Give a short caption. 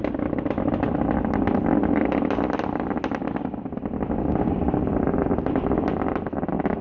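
Falcon 9 rocket's first-stage engines heard from afar during ascent: a loud, continuous rumble with ragged crackling, swelling and easing a little in strength.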